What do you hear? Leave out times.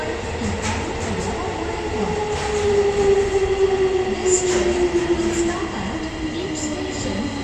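Tokyo Metro 16000 series electric train pulling into an underground platform and braking. A steadily falling whine from its traction motors drops in pitch as it slows, over a loud rumble of wheels with scattered clicks from the rail joints.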